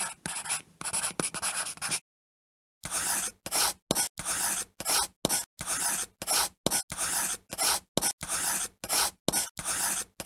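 Pen strokes scratching across a drawing surface, one short stroke after another at about two a second, with dead silence between strokes and a longer pause about two seconds in.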